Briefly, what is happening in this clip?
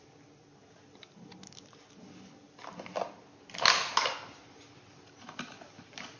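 Irregular clattering and knocking of plastic toys being handled.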